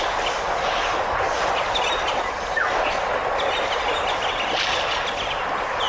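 Steady outdoor hiss with a few faint bird chirps.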